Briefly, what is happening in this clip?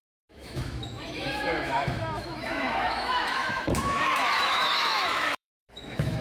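Players and spectators calling and shouting in a gymnasium during a volleyball rally.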